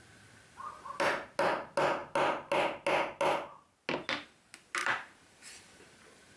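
A mallet striking a punching awl through book board to cut a slot for linen tape: seven quick sharp strikes, about three a second, then a few lighter taps.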